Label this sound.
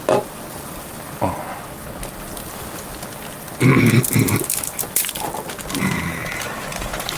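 instant noodles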